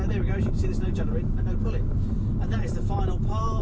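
Inside the cab of a moving Citroën Dispatch HDi diesel panel van: a steady low rumble of engine and road noise, with a man talking over it.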